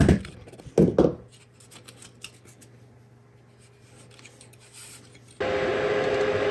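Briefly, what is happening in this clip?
Anycubic 3D printer running with a steady hum.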